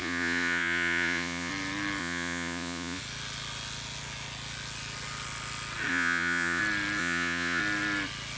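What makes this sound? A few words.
camel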